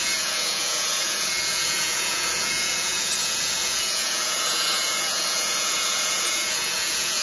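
Handheld hairdryer blowing steadily, switched off at the end with a brief falling whine as it winds down.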